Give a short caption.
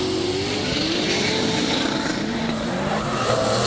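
Drift car engines revving hard through a corner, the pitch repeatedly rising and falling as the throttle is worked, over loud tyre noise and squeal from the sliding tyres.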